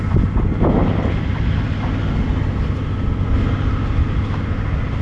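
A steady low motor hum under wind noise, with a single short knock just under half a second in.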